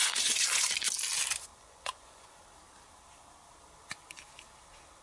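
Crinkling and tearing of candy-toy packaging for about a second and a half, then a single sharp click and a few faint ticks.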